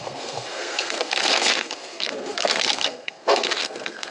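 Crinkling of a clear plastic bag of ribbon candy as it is picked up and handled, in several short rustling bursts.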